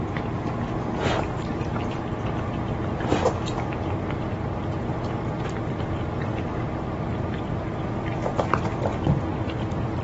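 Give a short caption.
A cat nibbling and chewing small pieces of raw salmon held in fingers: faint, scattered clicks of teeth.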